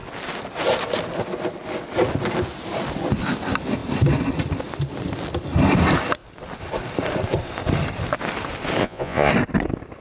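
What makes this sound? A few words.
cardboard panel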